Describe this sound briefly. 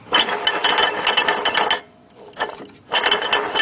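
AC compressor of a 2004 Mercedes-Benz C240, belt off, turned by hand at its pulley, giving loud rapid clicking.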